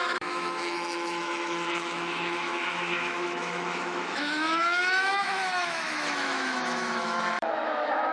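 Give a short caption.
Race car engines running at speed around a road course, the sound changing abruptly a few times.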